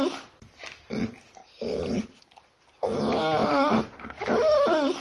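A dog whining and grumbling in wavering, pitched moans, in several bouts; the same run of moans comes round a second time, and the sound cuts off suddenly at the end.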